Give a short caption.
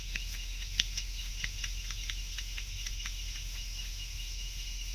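South American coati lapping water from a shallow basin.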